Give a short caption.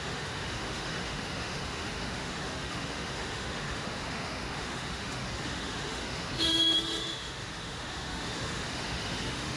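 Steady hiss of rain and wet street traffic.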